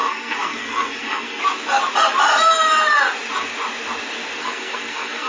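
A rooster crows once, about one and a half seconds in, over a run of short, evenly spaced bird peeps, two to three a second.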